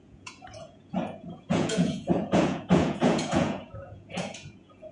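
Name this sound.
spatula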